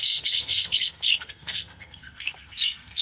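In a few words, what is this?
budgerigar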